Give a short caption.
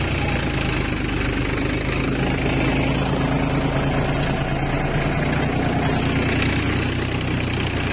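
Farmtrac 45 tractor's three-cylinder diesel engine running steadily under load, driving a 7-foot Shaktiman rotavator through the soil.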